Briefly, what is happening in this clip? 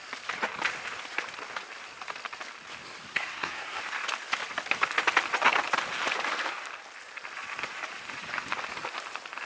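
Mountain bike rolling fast downhill on a dirt trail covered in dry leaves.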